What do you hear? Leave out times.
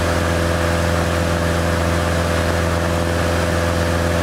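Cessna 172 floatplane's piston engine and propeller droning steadily in cruise, heard inside the cabin.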